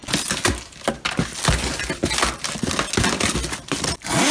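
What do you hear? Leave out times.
Cardboard parcel being torn open: packing tape and duct tape ripped off and cardboard flaps torn, in a run of loud ripping noises.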